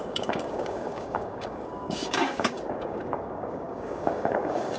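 Fireworks and firecrackers going off all around: a steady din of many scattered bangs and crackles, with one louder hissing burst a little over two seconds in.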